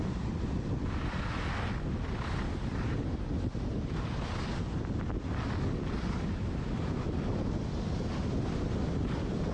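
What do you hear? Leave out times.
Wind buffeting the microphone of a skier's action camera during a fast downhill run, a heavy steady rumble.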